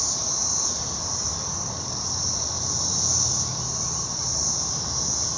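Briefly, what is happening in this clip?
Chorus of Brood XXIII 13-year periodical cicadas (Magicicada) singing in the trees.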